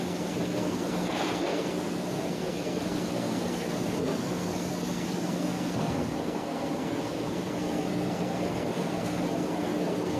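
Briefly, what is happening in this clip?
Steady mechanical hum of running heavy machinery, with a few sharp knocks spread through.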